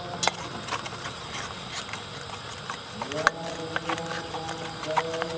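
Wooden spatula stirring egg and flour batter in a stainless steel bowl, knocking and scraping against the metal in irregular clicks.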